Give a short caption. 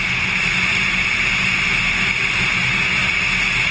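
Cessna 182's piston engine and propeller droning steadily in flight, heard from inside or on the aircraft as a loud, unchanging noise.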